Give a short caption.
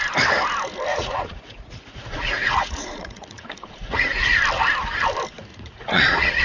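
Spinning reel being cranked in short bursts while fighting a hooked fish, a whirring gear sound that wavers in pitch with the winding speed, about five winds with brief pauses between them.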